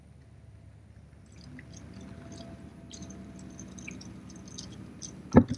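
Small Abu spinning reel being wound in quick irregular clicks as a small fish is reeled in and swung out on a float rod, with one loud knock near the end.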